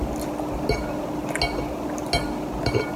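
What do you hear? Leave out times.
Metal fork clinking against a ceramic dinner plate while cutting and picking up food.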